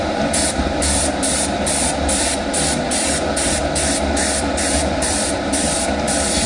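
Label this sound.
airbrush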